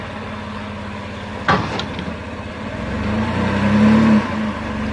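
2018 Chevy Colorado ZR2 pickup's engine running low and steady as the truck crawls over rough ground. There is a single sharp knock about one and a half seconds in. A brief push of throttle comes around three to four seconds in, then the engine settles back as the truck eases down off an obstacle.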